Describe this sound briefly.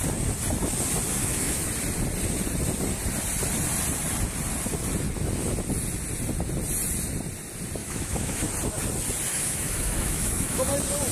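Wind buffeting the microphone over the steady wash of surf breaking on the shore.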